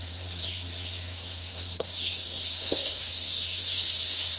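Chopped vegetables and masala sizzling in an aluminium kadai while a ladle stirs them, with a few clinks of the ladle against the pan. A steady low hum sits under it, and a short falling chirp repeats about once a second.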